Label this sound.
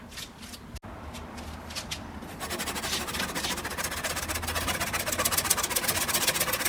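wood lathe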